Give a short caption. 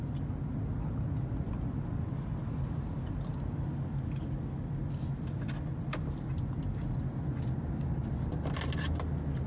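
Steady low engine and road hum inside a car's cabin while driving.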